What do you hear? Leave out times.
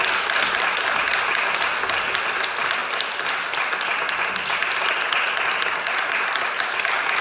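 Audience applauding.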